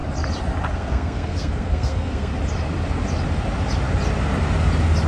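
Road traffic: a container truck's diesel engine rumbling low and growing steadily louder as the truck approaches, with faint short high chirps above it.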